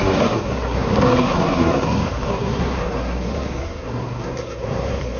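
Motorcycle engine running while being ridden, its note rising and falling with the throttle over a steady hiss.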